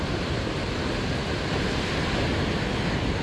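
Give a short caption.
Surf washing steadily onto the beach, with wind buffeting the microphone.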